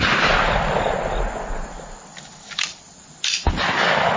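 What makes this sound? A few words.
pistol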